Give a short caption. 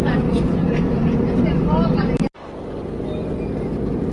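Steady rumbling drone of a jet airliner's cabin in cruise, engine and airflow noise, with faint passenger voices in the background.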